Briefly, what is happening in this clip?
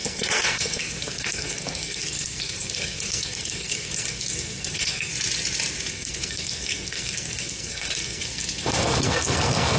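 Rain on a window: light rain with scattered drops ticking against the glass.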